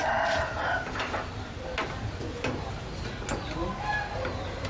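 A loud animal call lasting about a second at the start, then a few sharp metallic clicks as a bicycle rear wheel's hub axle is set into the frame's rear dropouts.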